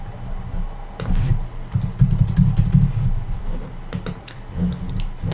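Typing on a computer keyboard: a run of irregular keystrokes with soft low thuds as a short word is typed and the cursor is moved.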